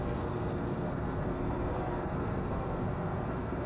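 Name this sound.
bird calls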